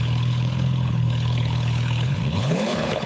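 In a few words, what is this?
car exhaust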